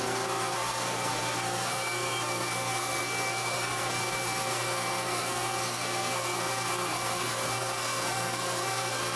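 Mori Seiki NT3200 DCG multi-tasking CNC turning-milling center running under power: a steady whirring hum with several steady tones over it, unchanging throughout.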